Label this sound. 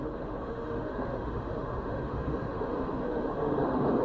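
freight train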